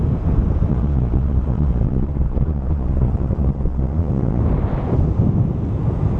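Loud wind rumble buffeting the microphone over the wash of breaking surf.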